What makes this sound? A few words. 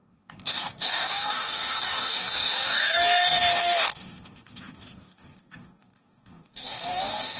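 electric drill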